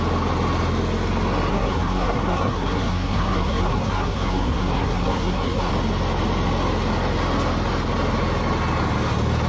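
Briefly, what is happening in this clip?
The 1960 International Harvester Cub Lo Boy's four-cylinder flathead engine runs steadily as the tractor is driven, heard close from the driver's seat.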